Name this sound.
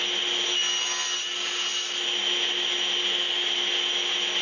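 table saw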